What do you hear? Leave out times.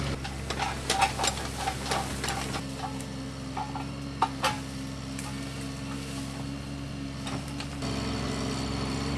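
Bobcat mini excavator's diesel engine running steadily while the machine tracks along a dirt path and works in the brush, with scattered clanks and rattles from the tracks and steel arm.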